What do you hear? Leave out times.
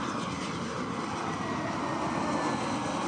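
Twin-engine jet airliner on landing approach passing close by.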